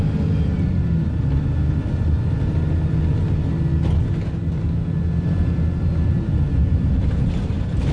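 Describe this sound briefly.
Dennis Dart SLF bus heard from inside the saloon: its diesel engine and loud Voith automatic gearbox whine.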